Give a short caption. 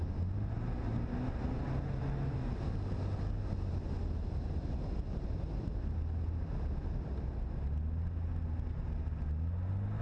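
Car engine heard from the bonnet, revving up and dropping back several times as the car accelerates along a snow-covered track, over steady tyre and wind noise.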